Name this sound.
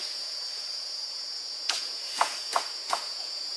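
tool strikes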